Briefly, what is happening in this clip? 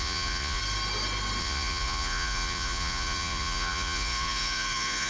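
Pepper colour sorting machine running.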